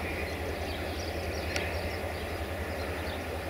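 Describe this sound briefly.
Diesel train engine running steadily as a low, even drone that slowly eases off in level.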